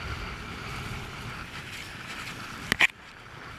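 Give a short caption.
Wind buffeting the microphone and water spray hissing as a kiteboard planes across choppy water.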